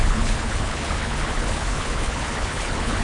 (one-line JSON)
{"title": "refrath, lustheide, rain on the balcony", "latitude": "50.95", "longitude": "7.11", "altitude": "68", "timezone": "Europe/Berlin"}